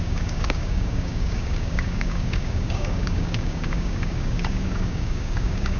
Vigala manor gardens, pond clicks
pond life clicks at the beginning of the end of an unusually hot summer
Vigala Parish, Raplamaa, Estonia, 13 August 2010, 16:04